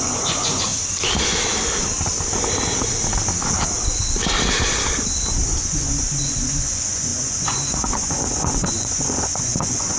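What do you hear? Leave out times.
Outdoor ambience dominated by a steady high-pitched insect chorus.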